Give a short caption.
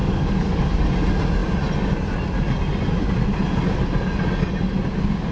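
Freight train cars rolling steadily past, a continuous rumble of steel wheels on the rails.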